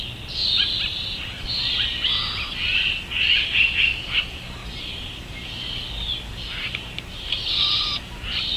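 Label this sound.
owl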